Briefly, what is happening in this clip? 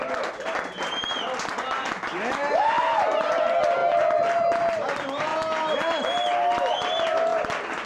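Club audience applauding.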